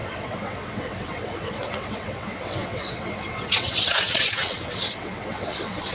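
A quiet room, then a quick cluster of soft clicks and rustling close to the microphone about three and a half seconds in, with a few fainter ticks near the end.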